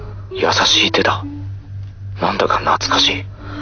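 A voice whispering, in two short breathy bursts: one about half a second in, the other about two and a half seconds in.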